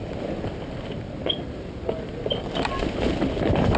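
A quiet pause in mountain biking on a rocky dirt trail, with only a few faint clicks and short high chirps. Near the end the bike starts to rattle and crunch over the rocky trail again.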